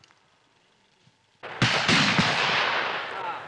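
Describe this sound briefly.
Several hunters' shotguns firing at flying ducks in irregular volleys of sharp reports, each shot trailing off in a long rolling echo.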